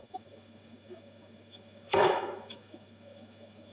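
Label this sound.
dart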